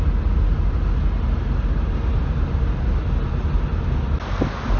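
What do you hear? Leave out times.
Suzuki Jimny driving: a steady low engine and road rumble.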